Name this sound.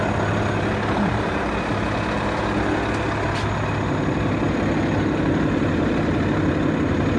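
wheel loader engine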